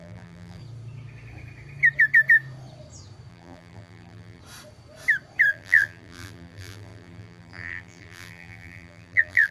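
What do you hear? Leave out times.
Kaso-kaso bird singing.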